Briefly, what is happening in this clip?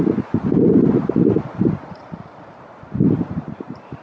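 Outdoor ambience.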